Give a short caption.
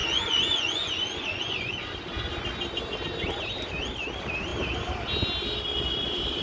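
Many car horns sounding together across a city street, several held long and steady, over the noise of passing traffic.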